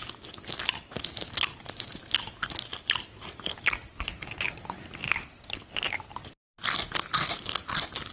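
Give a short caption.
Close-up eating sounds of McDonald's fast food: a dense, continuous run of crunchy bites and chewing clicks.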